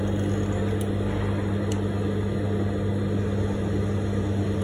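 Steady low hum from an idling Juki industrial sewing machine's motor, left running while the fabric is positioned under the foot and no stitching is done.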